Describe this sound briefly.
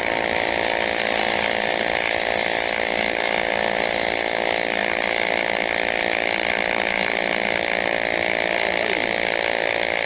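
AC TIG welding arc on aluminum pipe, a steady, unbroken buzz as the weld bead is run.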